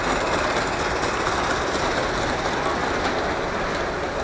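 Live-steam garden-scale steam locomotive and its cars running past close by on the track, making a steady, even noise.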